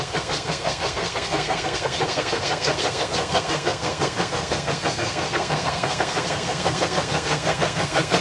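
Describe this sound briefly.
Small steam tank locomotive working hard up the line toward the listener: a steady run of regular exhaust beats that grows steadily louder as it draws near.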